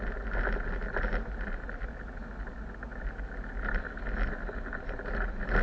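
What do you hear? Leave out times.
A city bus heard from inside while driving.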